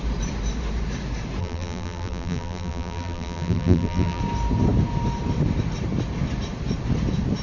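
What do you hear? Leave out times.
CSX mixed freight train's cars rolling through a grade crossing, heard from inside a stopped car.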